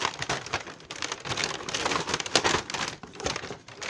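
Clear plastic toy packaging crinkling and crackling as it is handled and pulled apart, with dense irregular crackles and no pause.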